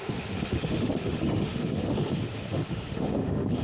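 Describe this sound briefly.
JR East E531-series electric train running past close by.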